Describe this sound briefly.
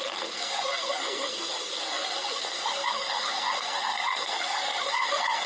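Underwater sound picked up by a camera on a fishing line: a busy stream of short chirps and crackles over a steady hum.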